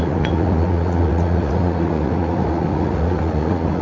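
A spoon clinks twice against the bowl right at the start while a thick paste is stirred, over a steady low background hum.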